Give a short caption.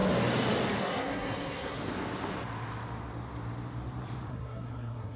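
A Porsche 911 drives past close by.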